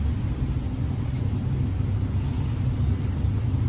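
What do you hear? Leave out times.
Steady low rumble of workshop machinery, even throughout with no distinct knocks or rhythm.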